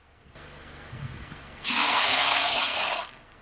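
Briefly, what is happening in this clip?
A car tyre rolling slowly over objects on pavement and crushing them, in several separate bursts.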